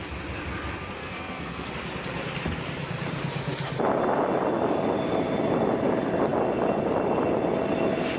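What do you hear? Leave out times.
Diesel locomotive pushing a wedge snow plow along the track, growing steadily louder as it approaches.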